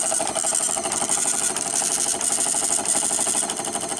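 AccuVote ballot tabulator's built-in tape printer printing a copy of the zero tape: a rapid mechanical buzz broken by short pauses about twice a second as it prints line after line.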